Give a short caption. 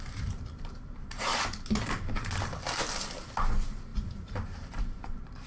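Plastic and foil trading-card wrappers crinkling and tearing as packs are handled and opened, in a run of irregular rustles.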